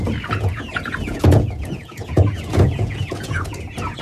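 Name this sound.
chicks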